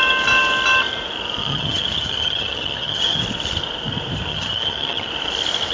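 A bell ringing in even strokes from the approaching freight train stops about a second in. A steady, high-pitched squeal, slightly wavering and rising a little, continues throughout, typical of wheel flanges grinding on the curve.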